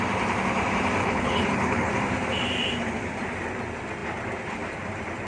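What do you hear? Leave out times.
Bus engine running and road noise heard from inside the cabin while driving.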